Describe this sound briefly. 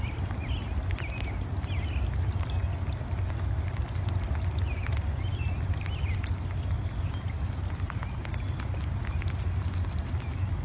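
Light rain falling on a lake, a steady hiss with scattered drop ticks over a constant low rumble, and many short high chirps from swifts twittering as they fly over the water.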